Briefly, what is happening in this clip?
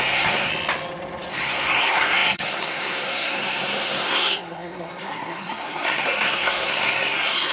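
Thickness planer of a combination woodworking machine planing rough pallet boards.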